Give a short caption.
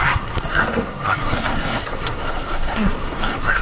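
Penned poultry calling: several short, high chirps and soft clucks, with a few scattered knocks.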